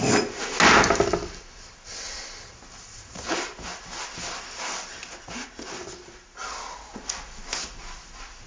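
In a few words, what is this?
thumps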